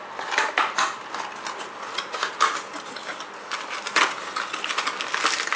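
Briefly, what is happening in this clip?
Plastic and cardboard packaging being handled: a clear plastic bag and plastic tray crinkling and crackling, and paperboard box flaps rustling.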